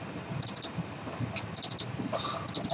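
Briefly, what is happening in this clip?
Computer mouse clicking.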